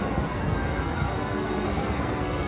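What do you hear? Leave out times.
TriMet MAX Siemens SD660 light rail train rumbling in through the tunnel and drawing alongside the underground platform.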